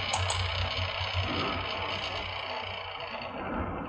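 Two quick computer-mouse clicks about half a second in, over faint room noise and a steady low electrical hum.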